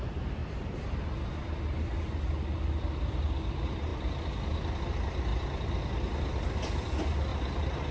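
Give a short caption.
City street traffic: a steady low rumble of car and truck engines and tyres going by.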